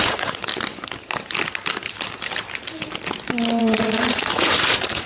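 Plastic candy bag of LifeSavers mints crinkling and crackling as it is handled, in irregular rustles. A short hummed note is heard about three and a half seconds in.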